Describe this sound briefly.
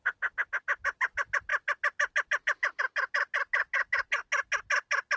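Chukar partridge calling.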